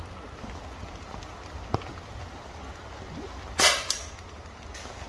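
An air rifle shot about three and a half seconds in: one sharp crack, then a second, smaller crack about a third of a second later. Behind it, steady rain with a few scattered drip ticks.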